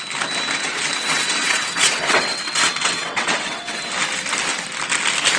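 Gift wrapping paper being torn and crinkled by a toddler unwrapping a present, in irregular rustles with a few sharper rips.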